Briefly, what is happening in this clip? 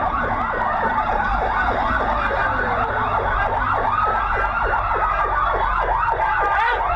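Several emergency sirens of a fire-brigade convoy sounding together.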